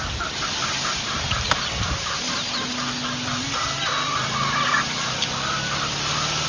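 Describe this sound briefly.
A chicken clucking in a quick run of short, evenly spaced calls.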